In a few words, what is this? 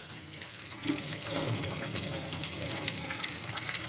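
water tap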